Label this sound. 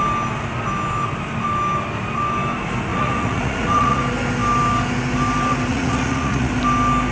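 reversing alarm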